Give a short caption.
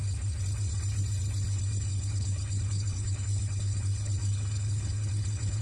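Bristol Hercules 14-cylinder twin-row, sleeve-valve, air-cooled radial aircraft engine running steadily with its propeller turning, a deep even drone.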